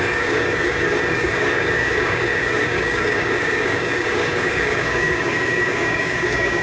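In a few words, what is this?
stand mixer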